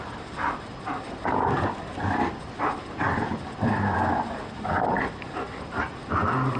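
Two Briards play-fighting: a run of short growls, grunts and scuffles at irregular intervals, loudest about a second in and again about four and a half seconds in.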